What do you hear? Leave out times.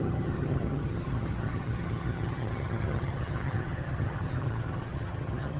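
Portable generators running steadily on the pier, a low continuous engine hum.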